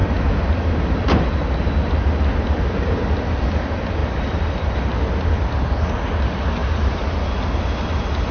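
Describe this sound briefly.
CSX freight train of tank cars and covered hoppers rolling past: a steady rumble of steel wheels on rail.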